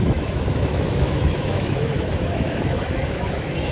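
Steady street traffic noise from a busy seafront road, with faint voices of passers-by.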